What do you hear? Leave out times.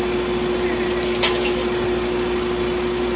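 Steady electric hum from a self-serve soft-serve ice cream machine.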